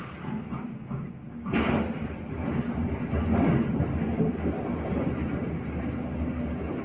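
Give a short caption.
SANY hydraulic excavator's diesel engine working under load as it digs broken quarry rock and loads it into a dump truck's steel body.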